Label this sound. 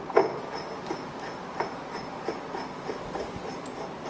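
metal parts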